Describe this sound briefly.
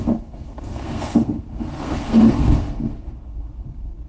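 Cardboard boxes and other stored items being lifted, shifted and set down by hand.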